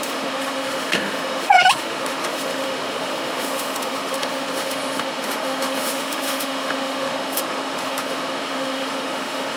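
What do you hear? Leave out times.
Steady electrical or mechanical hum made of several constant tones.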